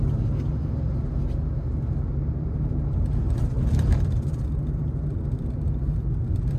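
Car engine and road noise heard from inside the cabin while overtaking: a steady low rumble, with a brief louder rush about four seconds in.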